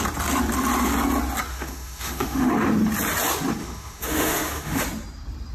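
Trowel scraping wet tile mortar, first in a bucket and then spreading it across the floor, in several uneven strokes.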